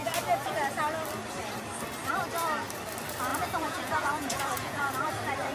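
People talking and background chatter at a busy food stall, with one sharp click about half a second in.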